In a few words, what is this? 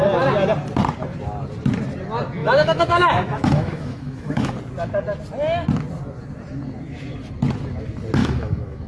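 volleyball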